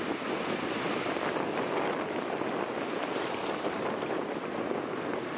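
Sea surf breaking and washing in over a sandy beach: a steady, even rush of water without pauses.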